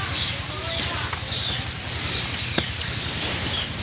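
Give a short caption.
Small birds chirping steadily in the background.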